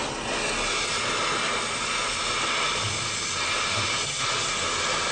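Gas welding torch hissing steadily and loudly as it works the exhaust pipe under a car, throwing sparks.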